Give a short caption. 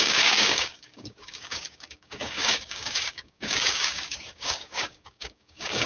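Clear plastic shrink wrap being slit with a box cutter and torn off a cardboard box, crinkling and tearing in uneven bursts.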